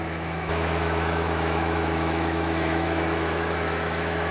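John Deere 1025R's three-cylinder diesel running steadily as the tractor pulls a disc harrow through the garden soil. It gets louder just under a second in.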